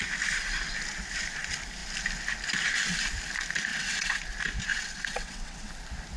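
A long-handled hoe chopping and scraping into loose, leafy soil, with about six irregular dull strikes over a steady high-pitched background drone.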